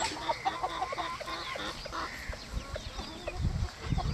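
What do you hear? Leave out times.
Aseel chickens clucking in short, quickly repeated notes.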